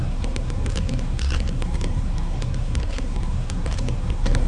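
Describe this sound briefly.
Cessna 152's Lycoming O-235 four-cylinder engine running at steady power while climbing out after takeoff, heard as a low drone through the intercom audio feed with a constant crackle of static clicks.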